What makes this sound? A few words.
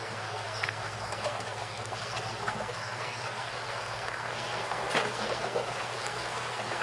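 birds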